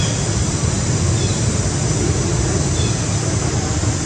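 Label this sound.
ambient noise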